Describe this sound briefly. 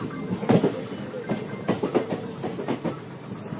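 Passenger train coach wheels running over rail joints as the train rolls into a station: an irregular run of sharp clicks and knocks over a steady rumble.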